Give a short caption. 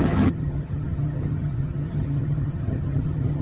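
Cabin noise inside a Taiwan Railway EMU3000 electric multiple unit running at speed: a steady rumble of wheels on rail with a faint whine and a few sharp clicks.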